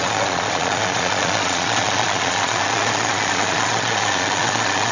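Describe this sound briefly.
Heavy diesel engine of a water-well drilling rig running steadily at constant speed: a deep, even hum under a wide noisy hiss that does not change.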